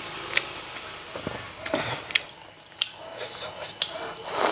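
Close-up eating sounds: chewing fried tofu, with wet mouth clicks and lip smacks, then a louder bite near the end as another mouthful goes in.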